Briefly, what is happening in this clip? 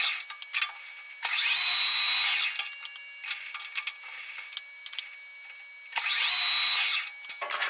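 Metal lathe with a 5C collet chuck running steadily while titanium rod stock is faced and drilled.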